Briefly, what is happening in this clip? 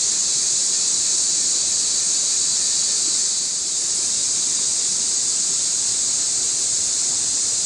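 Insect chorus in the forest: a steady, high-pitched hiss that holds without a break.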